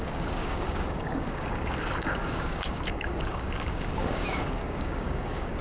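Kayak paddle blades dipping lightly into calm water in slow alternating strokes, with soft splashes and drips. The blade is set only at the surface, not dug deep. A single sharp tick comes about two and a half seconds in.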